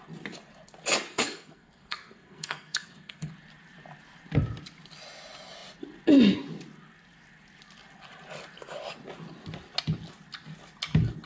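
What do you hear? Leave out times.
Close-up eating sounds: irregular wet lip smacks and chewing clicks from a person eating rice porridge and other food with her fingers, with a few louder smacks scattered through.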